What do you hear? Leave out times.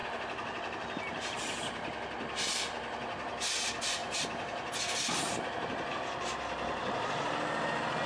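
Tandem-axle dump truck tipping a load of pit run gravel.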